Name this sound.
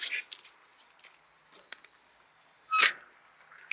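footsteps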